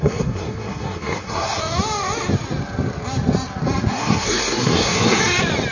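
1/8-scale nitro RC buggy engines racing, a high whine that keeps rising and falling in pitch as they throttle up and back off.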